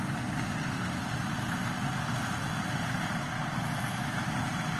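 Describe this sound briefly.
Case 2388 combine harvesting corn, heard from across the field as a steady mechanical hum of engine and threshing rotor with a noisy hiss on top.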